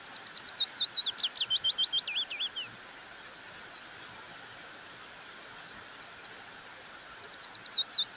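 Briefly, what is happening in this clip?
Steady hiss of heavy rain falling on a mango tree.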